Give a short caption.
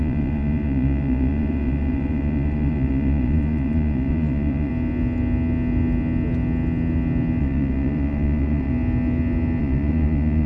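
Airbus A321 cabin noise in the climb after takeoff: the jet engines and airflow make a steady drone, with a strong constant hum and several fixed tones over a low rumble.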